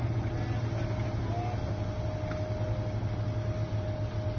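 Heavy diesel engines running steadily under load: a Komatsu PC200 excavator crawling on its tracks and pushing a stuck truck through deep mud. There is a low drone with a steady high whine over it.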